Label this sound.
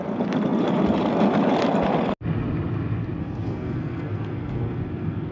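car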